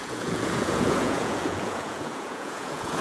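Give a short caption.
Small sea waves breaking and washing up a sandy beach.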